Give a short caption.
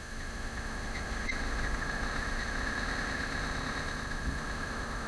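Mitsubishi Pajero's 4M40 turbo-diesel engine running low and muffled as the vehicle rolls slowly over the camera.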